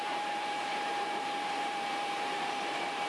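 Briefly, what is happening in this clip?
Hankyu Kyo-train electric train running along the line, heard on board: a steady rolling noise with a steady high whine held throughout.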